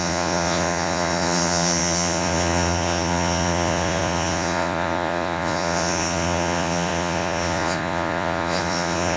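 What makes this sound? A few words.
drill press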